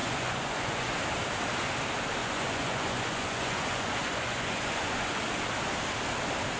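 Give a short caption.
A large waterfall rushing steadily, a dense, even wash of water noise.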